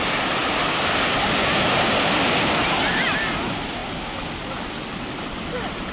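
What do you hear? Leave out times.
Rough ocean surf breaking and washing up the beach.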